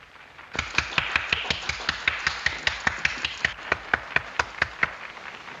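A thin scattering of sharp hand claps, a few people clapping at about four or five claps a second, starting about a second in and stopping shortly before the end.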